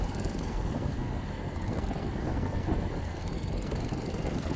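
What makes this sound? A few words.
tractor engine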